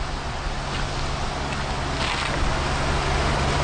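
Steady outdoor street background: a low rumble and hiss with a steady low hum, and one brief hiss about two seconds in.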